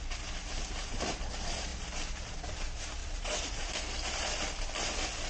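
Purdahs being handled: a few brief rustles and knocks, about four in all, against a steady low hum.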